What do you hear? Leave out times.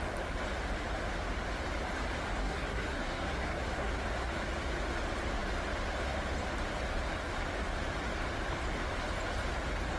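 Creek water rushing steadily over rocks, an even hiss with a low rumble beneath it.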